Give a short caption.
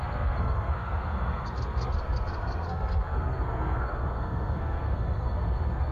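Outdoor hillside ambience.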